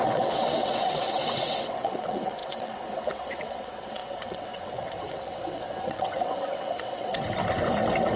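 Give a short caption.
Scuba regulator breathing heard underwater.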